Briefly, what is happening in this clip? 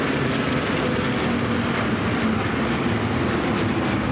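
Several piston-engined F4U Corsair fighters flying over in formation: a loud, continuous drone of radial engines and propellers.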